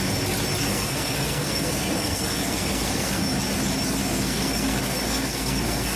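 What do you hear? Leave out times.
383 cubic-inch small-block Chevy stroker V8 running on an engine dyno, holding a steady speed with no revving up or down. A constant high-pitched whine sits above the engine note.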